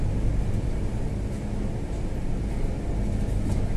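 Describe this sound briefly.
Scania N320 city bus's diesel engine running steadily while the bus drives along, heard inside the cabin as a steady low drone, with occasional sharp clicks from inside the bus.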